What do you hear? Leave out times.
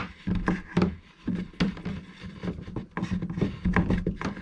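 Handling noises: a power cable rubbing and knocking as it is fed through a drilled hole in a plastic kayak deck.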